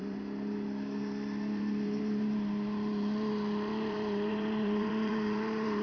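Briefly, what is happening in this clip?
Jeep engine held at high revs under load while the Jeep climbs a sandy slope with its wheels spinning. The engine note rises slowly and grows louder.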